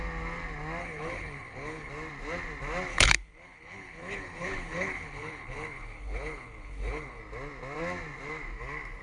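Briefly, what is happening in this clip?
Snowmobile engine running at a steady pitch under throttle, with low wind rumble on the microphone.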